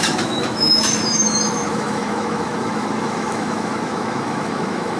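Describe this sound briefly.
Inside a Heuliez GX 417 articulated city bus on the move: a steady engine drone under road and cabin noise.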